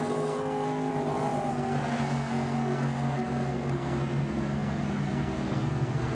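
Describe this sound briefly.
A pack of dirt-track modified race cars' V8 engines running at racing speed, several engine notes overlapping and rising and falling as the cars go around.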